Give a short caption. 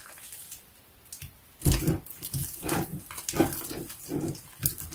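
Hands squeezing, kneading and stretching a sticky glue-and-shaving-foam slime, making quiet, irregular wet crackles and small pops, with a few soft low squelches.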